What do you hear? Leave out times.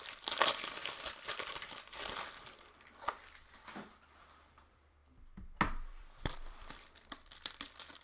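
Thin plastic wrapping crinkling and being torn in two long spells.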